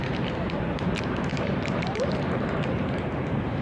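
Plastic snack wrapper crinkling and crackling in irregular small clicks as it is opened, over steady outdoor street background noise.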